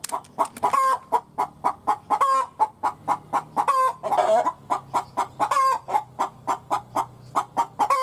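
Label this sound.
animal call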